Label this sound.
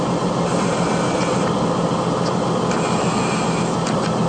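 truck engine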